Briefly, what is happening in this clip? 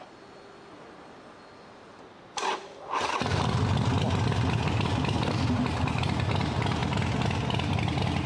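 Harley-Davidson Forty-Eight's V-twin, fitted with a Vance & Hines exhaust, started after a few clicks.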